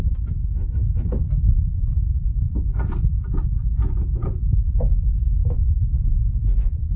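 Ice climbing tools clicking and knocking against the overhead beam as the picks are hooked, loaded and re-placed in a series of short sharp strikes, over a steady low rumble.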